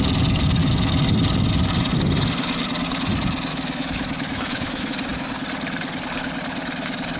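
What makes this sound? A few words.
outboard motor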